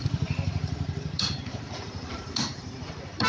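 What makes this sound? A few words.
cleaver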